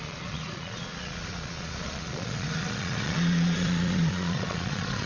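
Suzuki Samurai off-road 4x4's engine revving as it climbs a dirt slope under load. The pitch rises about halfway through, dips briefly, then picks up again near the end.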